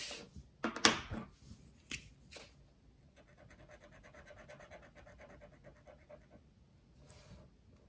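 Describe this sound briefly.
Brush-tip marker rubbing over paper as areas are coloured in, a soft steady scratching.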